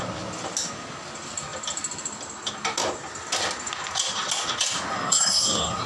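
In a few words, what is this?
hand tools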